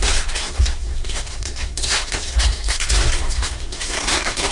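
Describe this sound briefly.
Foil wrapper of a Panini Illusions basketball card pack crinkling and crackling as gloved hands tear it open.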